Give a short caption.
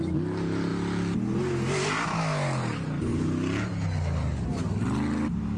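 Off-road race buggy engines revving hard. The pitch climbs and drops repeatedly as the throttle is worked.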